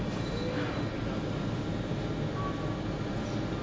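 Steady factory machinery noise: a continuous mechanical hum and whir with no distinct strokes.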